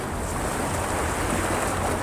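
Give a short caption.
Surf on the Gulf of Mexico.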